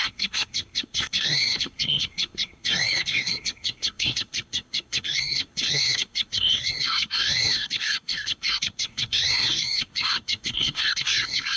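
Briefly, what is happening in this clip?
Bird-lure recording of small songbirds calling: agitated prenjak lumut (tailorbird) chatter mixed with kancilan bakau (mangrove whistler) and sogok ontong calls.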